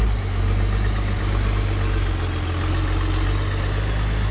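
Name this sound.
car engine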